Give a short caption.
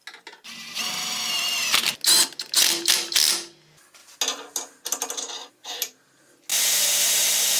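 Metalworking shop sounds.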